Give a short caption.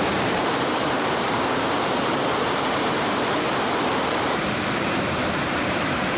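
River water rushing over a waterfall and through white-water rapids, a steady, dense noise of falling and churning water. Its tone shifts suddenly a few times, as the mix of falls and rapids changes.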